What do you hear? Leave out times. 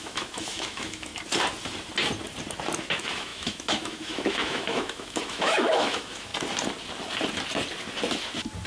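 Handling noises as toy pistols are gathered and packed into a fabric backpack: scattered clicks, knocks and rustling.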